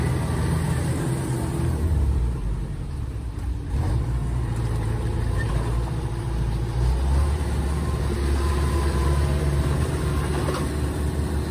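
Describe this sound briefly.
Diesel engine of a Kubota DC-105X rice combine harvester running steadily.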